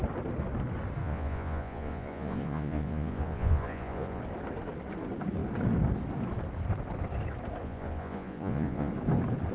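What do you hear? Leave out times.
Wind buffeting the microphone: loud, irregular low rumbles over a steady rushing noise, from being carried along in the open.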